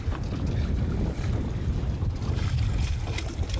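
Wind rumbling on the microphone: an uneven low rumble with a few faint ticks.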